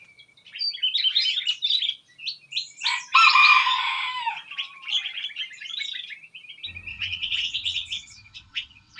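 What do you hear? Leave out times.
Many small songbirds chirping and trilling over one another.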